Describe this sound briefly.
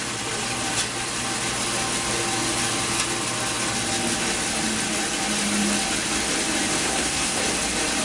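Bandsaw with a coarse blade running and crosscutting small walnut strips held against a wooden backer.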